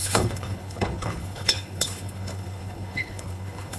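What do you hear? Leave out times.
Utensils knocking and clinking against a stainless steel saucepan in a cluster of sharp strikes, one ringing briefly, over a steady low kitchen hum. A short faint beep follows a little later.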